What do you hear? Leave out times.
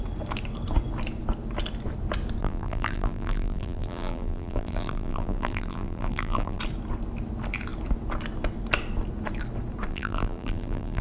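Close-miked chewing of rice and fish curry eaten by hand, with many small, sharp mouth clicks throughout.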